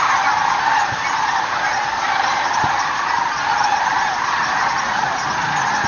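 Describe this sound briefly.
A large flock of geese honking continuously, many overlapping calls at once.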